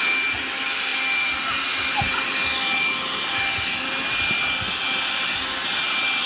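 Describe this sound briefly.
Stick vacuum cleaner running steadily, a constant rush of air with a high whine, as its nozzle is worked over a rug and cushions.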